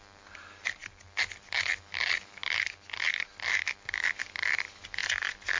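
Fingers rubbing and scraping cat hair off a pink rubber grooming brush, in repeated strokes about two a second, starting about a second in.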